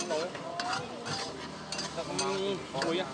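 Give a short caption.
Squid stir-frying in a hot wok: a steady sizzle with a metal ladle scraping and clattering against the pan again and again as the food is tossed.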